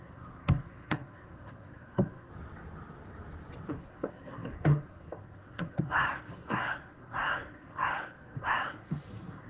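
Several sharp knocks of goat hooves on wooden planks and stone slabs, then a bird's harsh call repeated five times, evenly spaced about two-thirds of a second apart.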